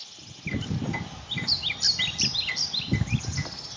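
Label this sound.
birds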